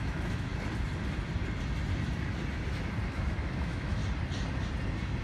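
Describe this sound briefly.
Freight cars of a manifest train, covered hoppers and boxcars, rolling past at close range: a steady, loud rumble of steel wheels on rail, with clickety-clack as the wheels pass over rail joints.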